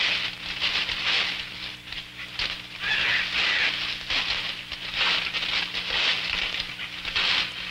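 Leaves and branches rustling and crackling in irregular bursts as a person pushes through dense jungle undergrowth, over a steady low hum.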